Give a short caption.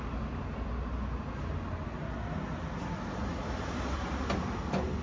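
Steady low rumble of street traffic.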